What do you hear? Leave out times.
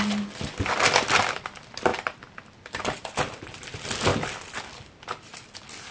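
Sheets of printed paper rustling and crinkling as they are leafed through and handled, in uneven strokes throughout.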